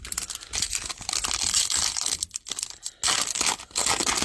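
A foil Panini Mosaic trading-card pack being torn open and its wrapper crinkled by hand: a run of irregular crackling and ripping, loudest over the last second and a half.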